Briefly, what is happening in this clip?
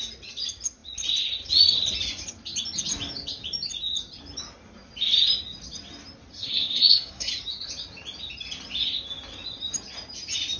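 A group of small cage finches, European goldfinches and serins among them, chirping and twittering in many short, high, overlapping calls with hardly a pause.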